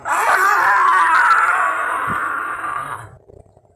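A loud, drawn-out cry lasting about three seconds, starting a moment in and cutting off a little before the end.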